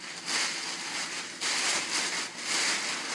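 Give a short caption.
Paper sheet on an exam table crinkling as a toddler's hands grab, pull and scrunch it.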